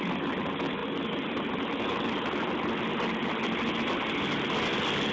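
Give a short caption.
Heavy rain falling on an umbrella held close over the microphone, a loud steady hiss, with a low steady engine hum of traffic underneath.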